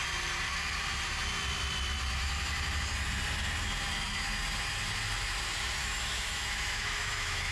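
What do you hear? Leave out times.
Handheld corded rotary tool running steadily with a small bit grinding into jackfruit-root wood.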